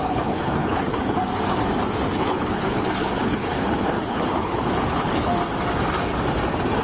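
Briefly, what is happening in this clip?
City trams running on street track.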